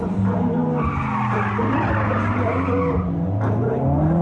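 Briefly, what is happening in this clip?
Gymkhana cars, a Subaru and a Nissan Skyline, driven hard through a cone course: engines revving up and down over and over with throttle blips and gear changes, and tyres squealing as the cars slide through the turns.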